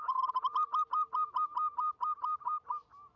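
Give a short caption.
Zebra dove (perkutut) singing.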